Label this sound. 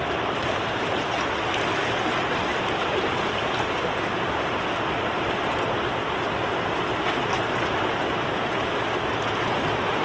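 river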